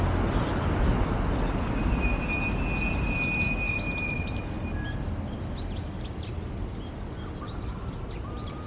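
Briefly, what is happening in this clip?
Outdoor park ambience.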